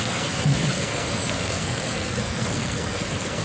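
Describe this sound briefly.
Diced food sizzling steadily in hot oil in a large iron wok, just after going into the oil wet.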